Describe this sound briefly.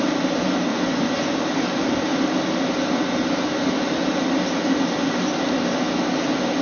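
Steady mechanical hum with an even hiss over it, unchanging throughout, like a running fan or appliance in a small room.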